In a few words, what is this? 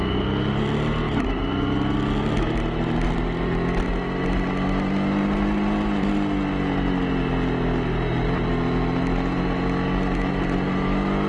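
motorcycle engine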